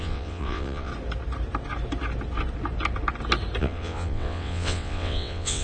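Scattered light clicks and clinks of hand tools and small metal fasteners being handled, a few sharper ones near the end, over a steady low hum.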